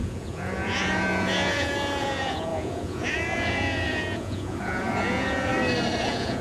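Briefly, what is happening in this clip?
Sheep bleating, faint.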